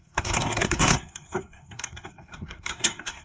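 A deck of oracle cards being shuffled by hand: a dense rush of cards about half a second in, then a run of quick, irregular card clicks and snaps.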